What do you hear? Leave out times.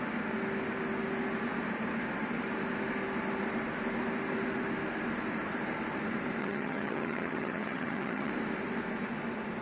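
A Moscow Metro subway train standing at the platform with its doors open, its onboard equipment running with a steady hum of two low tones over a constant whirr.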